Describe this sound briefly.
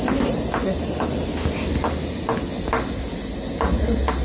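Small portable gas burner's flame running steadily under an aluminium Bialetti Alpina moka pot.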